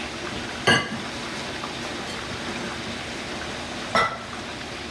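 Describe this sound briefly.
A spoon clinking against mixing bowls a few times, short sharp knocks with a brief ring.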